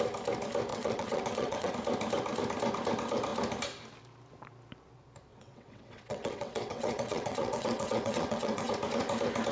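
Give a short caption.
Hand-pumped spiral push drill boring a pilot hole for a hinge screw in hardwood, its ratcheting mechanism clicking rapidly.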